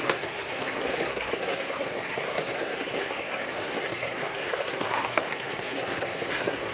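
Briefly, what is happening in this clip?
Creek water rushing steadily through an aluminium gold-panning sluice box, with a few sharp ticks.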